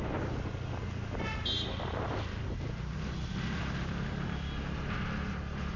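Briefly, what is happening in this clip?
Wind rumble on the microphone of a scooter riding through city traffic.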